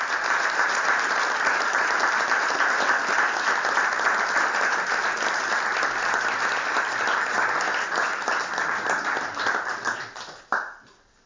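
Audience applauding steadily. The applause dies away a little after nine and a half seconds in, and a single sharp knock follows near the end.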